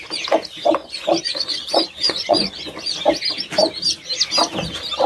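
A broody Leghorn hen clucking, an even run of short low clucks about two or three a second, the call that gathers her brood. Newly hatched chicks peep high and fast throughout.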